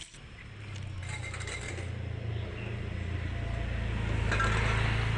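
Light metallic clinks and rattles from a corrugated galvanized steel sheet being handled, in clusters about a second in and again near the end. A steady low motor hum builds up behind them.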